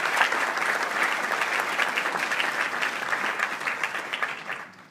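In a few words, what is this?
applause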